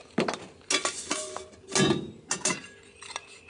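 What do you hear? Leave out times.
Repeated clinks, clanks and knocks of camp gear being handled on a truck bed, including a portable butane stove being set up with its gas canister fitted.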